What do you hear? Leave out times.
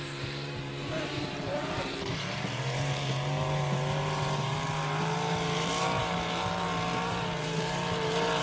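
Competition pulling engines running at full throttle as they haul a weight-transfer sled. The engine pitch wavers up and down under the changing load.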